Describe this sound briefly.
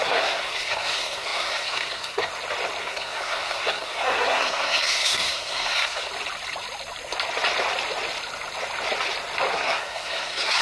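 African elephants splashing in a waterhole: steady sloshing and trickling of water.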